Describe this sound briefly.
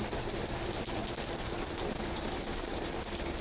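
Steady monsoon rain falling on a backyard pool and patio, with the sharp ticks of individual drops all through.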